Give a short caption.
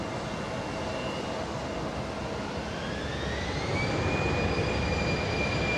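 Twin rear-mounted turbofans of a Bombardier CRJ regional jet spooling up for takeoff.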